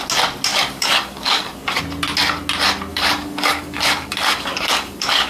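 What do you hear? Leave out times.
Wooden pepper mill grinding black peppercorns.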